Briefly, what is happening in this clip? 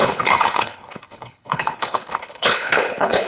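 A fish-shaped metal tin box being handled and opened.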